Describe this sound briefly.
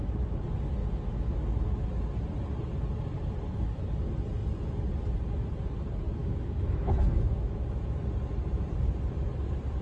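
Road noise inside a moving car's cabin: a steady low rumble of tyres and engine.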